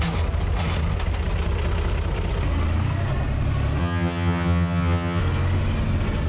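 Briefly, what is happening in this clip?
UTB 445 DT tractor's four-cylinder diesel engine running as the tractor drives along, heard from inside the cab. The engine note drifts slowly up and down.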